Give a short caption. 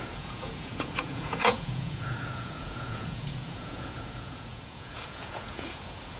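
Crickets chirping steadily in a high-pitched drone.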